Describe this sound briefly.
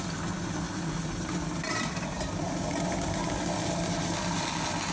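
Steady rumble and hiss of a stovetop steamer pot heating water.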